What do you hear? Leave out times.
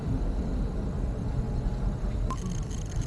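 Steady low rumble of a car's engine and road noise heard inside the cabin.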